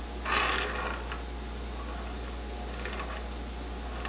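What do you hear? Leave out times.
Small clicks and brief scraping rustles as fingers handle and turn a coin cell battery for the welding helmet's filter cartridge, with two louder scrapes.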